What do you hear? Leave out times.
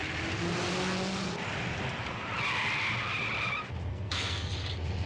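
Vehicle engines running and tyres skidding on dirt.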